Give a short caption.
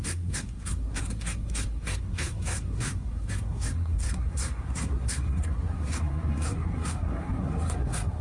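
Hand work on foam.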